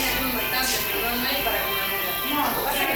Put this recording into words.
Evening in the summerhouse. Friends are preparing dinner. The radio is playing. Some crickets.